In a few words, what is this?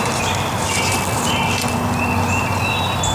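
wild turkey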